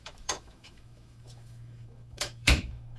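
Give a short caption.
A room door being opened and shut: a few light clicks of handling.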